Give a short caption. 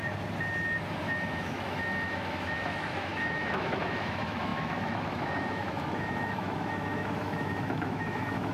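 Komatsu PC200 hydraulic excavator's diesel engine running steadily under digging load, with hydraulic and mechanical working noise, and a single-pitch warning alarm beeping evenly throughout.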